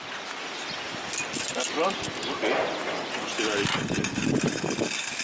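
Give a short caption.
Small motorized rail dresine making a steady mechanical rattle and whir.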